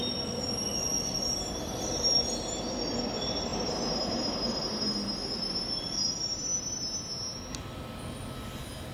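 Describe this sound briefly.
London Underground Northern line 1995-stock train braking into the platform.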